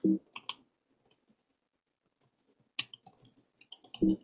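Soft computer keyboard keystrokes, scattered clicks with a quick run of them near the end, as text is edited in a code editor.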